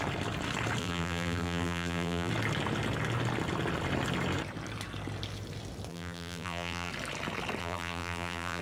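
Water from a garden hose pouring into a flooded soil furrow, a steady splashing rush. It drops quieter about halfway through and comes back up a couple of seconds later.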